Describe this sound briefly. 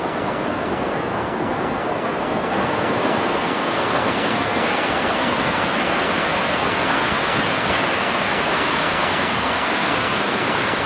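Shallow river rushing over stones and small rapids.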